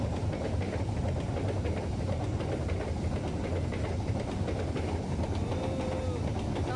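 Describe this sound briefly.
Empty open-top coal wagons of a Babaranjang coal train rolling past close by, a steady rumble of steel wheels on the rails.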